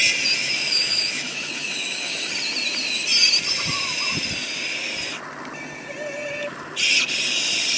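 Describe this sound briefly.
Electric motors of a toy RC excavator whining high-pitched as it drives its tracks and swings its boom. The whine wavers in pitch and cuts off and restarts abruptly several times as the controls are worked.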